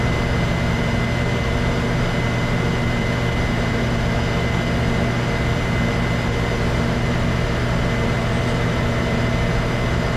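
Steady low electrical-type hum with a faint thin high whine above it, over an even background hiss; no distinct handling sounds.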